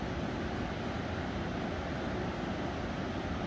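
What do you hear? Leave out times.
Mountain river rushing over and between large boulders in small cascades and rapids, a steady full rush of white water with no break.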